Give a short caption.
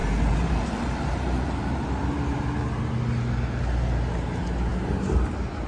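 A car driving past on the road.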